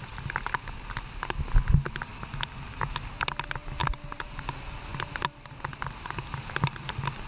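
Waterfall spray pelting a wet camera close up: a rapid, irregular crackle of drops striking the camera over the steady rush of falling water.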